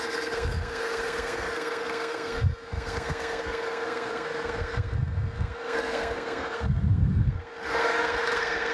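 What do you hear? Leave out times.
Metal lathe running with a steady whine as a cutting tool faces the inside of the hub of a cast iron wheel casting. A few low rumbles come and go.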